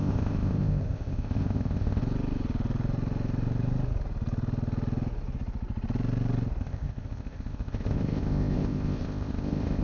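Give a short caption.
Dirt bike engine running at low revs as the bike picks its way through dense brush.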